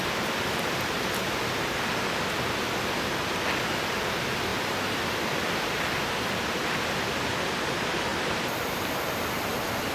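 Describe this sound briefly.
Steady rushing hiss of outdoor background noise.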